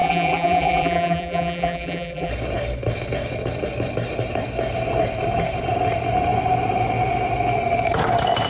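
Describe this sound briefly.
Gummy bear burning in molten potassium chlorate in a glass test tube.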